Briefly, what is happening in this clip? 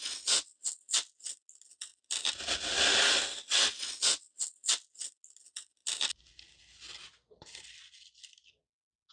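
Garden foam block being cut into pieces, a staticky rasp.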